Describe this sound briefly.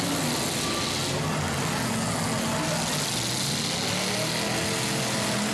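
Several full-sized demolition derby cars' engines running loudly at once, revving up and down in pitch as the cars smash and spin in the dirt.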